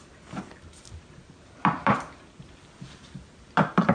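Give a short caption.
A wooden spoon knocking and scraping against the dishes while scooping soft cornbread dressing.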